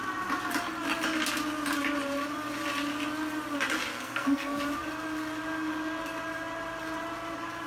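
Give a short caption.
Vertical slow (masticating) juicer running, its motor hum wavering in pitch as it presses carrot pieces, with scattered cracks and crunches as carrots are fed in and crushed.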